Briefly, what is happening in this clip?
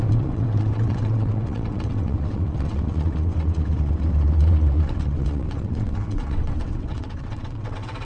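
Ford pickup truck's engine and road noise heard from inside the cab. The engine drone falls in pitch as the truck slows.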